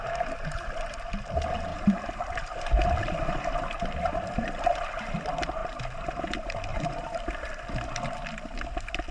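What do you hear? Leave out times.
Underwater sound picked up by a submerged camera.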